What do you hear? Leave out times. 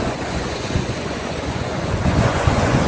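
Small sea waves breaking and washing up a sandy shore, with wind buffeting the microphone.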